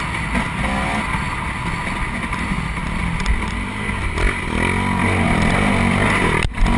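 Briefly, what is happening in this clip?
Dirt bike engine running and revving up and down as it is ridden along a trail. There are a few sharp knocks.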